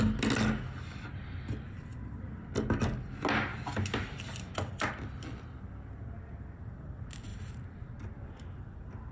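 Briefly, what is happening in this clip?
Irregular sharp clicks and taps of small hand tools and parts being handled on a workbench during keyboard PCB assembly.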